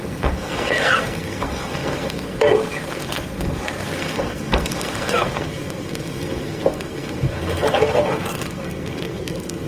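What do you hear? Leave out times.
A shredded-potato and celery-leaf pancake sizzling as it fries, while a stainless steel spatula scrapes, presses and slides under it against the pan in short, irregular strokes, with a few sharper knocks.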